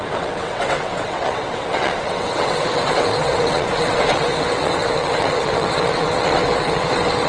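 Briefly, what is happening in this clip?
Onboard running sound of a JR Hokkaido KiHa 40 diesel railcar, its wheels clicking steadily over rail joints.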